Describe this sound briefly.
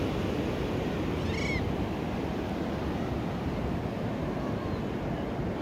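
Ocean surf washing steadily up a wet sand beach, with wind on the microphone.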